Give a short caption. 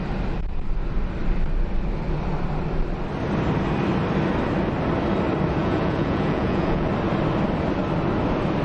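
Jet airliner engines, a Swiss Airbus A220, rolling out on the runway after landing: a loud, steady rush with a faint whine.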